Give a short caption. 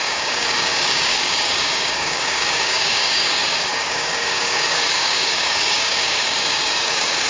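Upturned electric circular saw fitted with an abrasive disc, running steadily with a constant whine.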